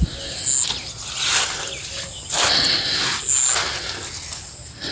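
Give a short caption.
Okra plants rustling and snapping as their leaves and stems are pushed aside and pods are picked by hand, in short irregular bursts.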